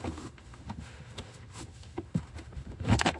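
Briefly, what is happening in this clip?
Plastic wheel-arch liner of a Mercedes C230 being worked loose and pulled out of the front wheel well: rustling, scraping and small knocks of plastic against the body.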